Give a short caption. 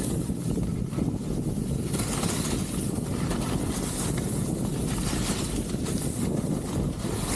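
Steady wind rushing over the camera microphone while skiing downhill at speed, with the hiss of skis sliding on groomed snow.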